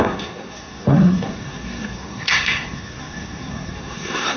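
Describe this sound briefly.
A wok is set down on the cooktop with two low knocks, and a sharp click follows a little later.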